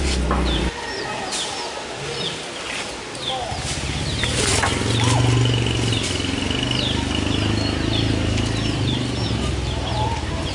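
Small birds chirping in many short repeated calls, with chickens clucking, and a thin steady high tone for a few seconds in the middle.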